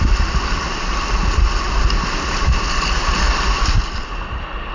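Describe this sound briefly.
Whitewater rushing around an inflatable kayak running a rapid, with wind buffeting the microphone. Occasional knocks.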